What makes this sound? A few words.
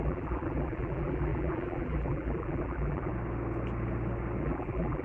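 hum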